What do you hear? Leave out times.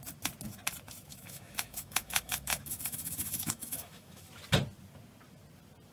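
A toothbrush scrubbing the grimy body of a classic Mini carburettor clean, its bristles scratching on the metal in quick, repeated strokes that come in spells.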